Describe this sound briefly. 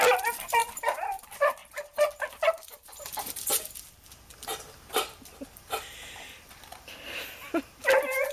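Basset hound barking.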